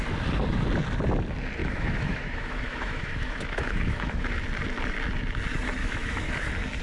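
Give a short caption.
Wind buffeting the camera microphone during a mountain bike ride on a Specialized Epic 8 Evo, with the tyres running over dry dirt trail and scattered knocks and rattles from the bike over bumps.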